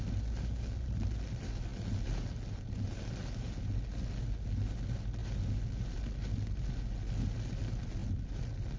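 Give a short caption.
Heavy tropical rain beating on a car, heard from inside the cabin: a loud, steady hiss of rain over the constant low rumble of the car moving on a wet road.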